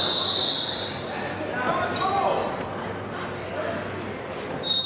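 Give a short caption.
Voices shouting in an echoing gym hall.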